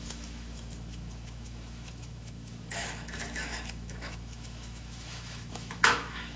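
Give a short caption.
Grooming tool worked through a West Highland White Terrier's coat: scattered sharp clicks and short scratchy raking passages, over a steady low hum.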